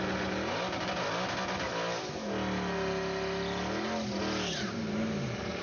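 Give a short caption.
Twin-turbo Coyote V8 in a Ford Mustang drag car revving hard.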